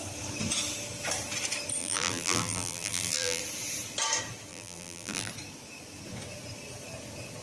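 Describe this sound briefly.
Automatic induction heating machine feeding steel ejector pins: a steady low hum under irregular metallic clinks and clatters as the pins move through the feeder.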